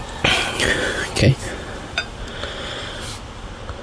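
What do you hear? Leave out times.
A serrated steak knife sawing through a thick grilled top sirloin steak, held with a fork, with scattered clicks and scrapes of the cutlery against the plate. It is mostly quiet between the clicks.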